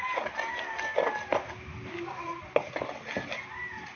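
A rooster crowing in the background, long drawn-out calls that fall slightly in pitch, one at the start and another near the end. Scattered sharp clicks come from a utensil stirring a dry batter mix in a plastic bowl.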